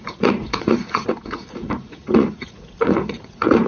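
Close-miked chewing of a crunchy piece of food, with irregular crisp crunches a few times a second and the loudest crunch about three-quarters of the way through.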